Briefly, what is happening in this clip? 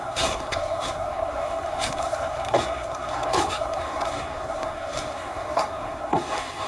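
Knocks and bumps from potting up trees in containers.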